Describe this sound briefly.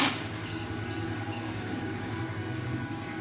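Robotic MIG welding cell running, with a steady machine hum and several steady tones as the welding robot arm moves.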